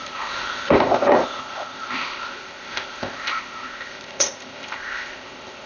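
Ritz crackers being crushed between the hands and crumbled over a casserole, with two sharp crunches about a second in, then faint crumbling and a few light ticks.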